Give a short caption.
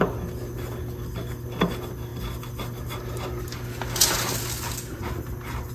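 Light handling noises as a new spin-on hydraulic filter is fitted by hand onto a Hydro-Gear transaxle: scattered small clicks and rubbing.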